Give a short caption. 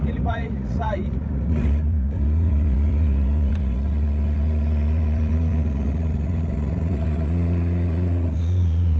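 Volkswagen Gol's engine heard from inside the cabin while driving, its note climbing steadily under acceleration.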